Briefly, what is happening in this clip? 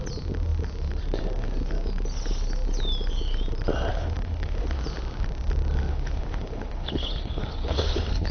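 Small birds chirping, many short rising and falling chirps over a low background.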